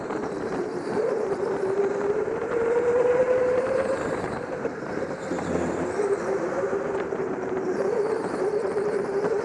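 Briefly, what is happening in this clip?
Go-kart motor heard from on board, its pitch rising and falling again and again as the kart speeds up on the straights and slows into the corners.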